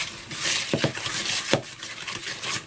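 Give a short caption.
A metal balloon whisk beating a thick butter, sugar and egg cake batter by hand in a mixing bowl: irregular clicks and taps of the wires against the bowl over a continuous wet scraping.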